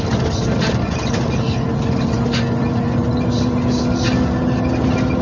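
Diesel engine of a truck running under way, heard from the cab as a steady drone whose pitch creeps up slightly while it pulls, with a few faint ticks and rattles.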